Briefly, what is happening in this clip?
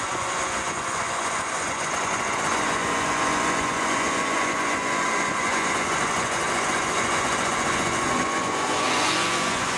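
Small motorcycle engines running on the move with wind noise.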